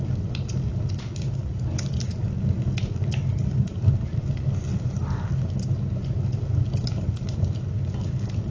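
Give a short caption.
Wood fire burning in a fireplace: a steady low rush of flame with irregular crackles and pops from the burning logs.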